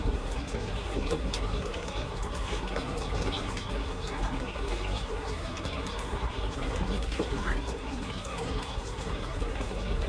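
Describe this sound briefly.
Reef aquarium water trickling and bubbling steadily, with many small drips and pops over a low, constant rumble of running water.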